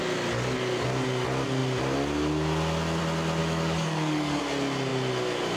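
Honda fuel-injected (PGM-FI) scooter engine revved with the rear wheel spinning free. It rises over a couple of seconds, holds high, then drops back near the end, running through an exhaust whose clogged catalytic converter has been gutted.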